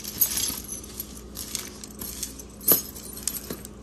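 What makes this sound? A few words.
jewelry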